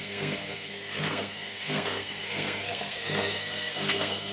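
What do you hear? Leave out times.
Zanussi Lindo300 front-loading washing machine on its rinse cycle: the drum motor hums as it turns the drum, with repeated knocks and clicks from the tumbling wash.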